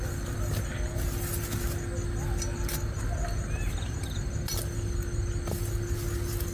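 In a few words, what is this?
knife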